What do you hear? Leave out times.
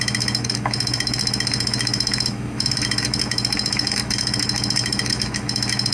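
Failing 2.5-inch SATA laptop hard drive running in a docking station: long runs of rapid mechanical ticking and clicking, broken now and then by brief pauses.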